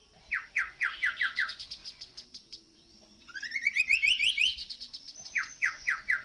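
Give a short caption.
Chestnut-capped babbler singing.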